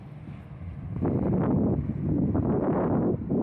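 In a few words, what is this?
wind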